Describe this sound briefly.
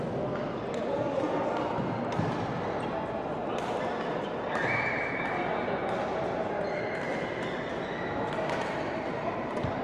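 Badminton rackets hitting a shuttlecock during rallies, sharp cracks coming irregularly throughout, echoing in a large sports hall over a constant background of players' voices.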